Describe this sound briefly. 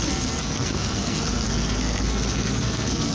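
Heavy rain on a moving vehicle's windshield and body: a dense, steady hiss full of fine drop ticks, with the vehicle's engine and road noise humming low beneath.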